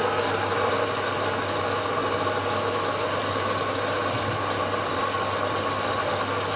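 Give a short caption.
Beko WM5122S washing machine filling with water for its first rinse: water hisses in through the inlet.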